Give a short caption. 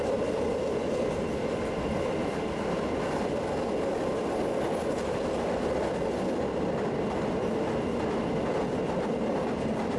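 Tatra KT8D5 articulated tram running at steady speed, heard from inside the passenger saloon: a steady rumble of wheels on the rails with faint steady whining tones above it.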